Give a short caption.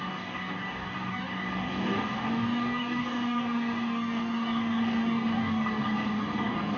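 Dutch level-crossing warning bells ringing steadily, signalling that a train is due.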